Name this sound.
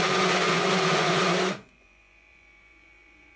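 blender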